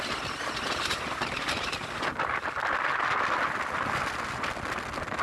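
Strong gusting wind buffeting the microphone: a rough rushing noise that swells and eases, strongest a little past the middle.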